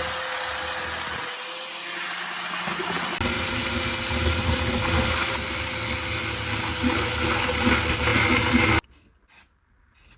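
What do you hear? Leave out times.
Angle grinder with a grinding disc grinding the rust off a steel hammer head clamped in a vise.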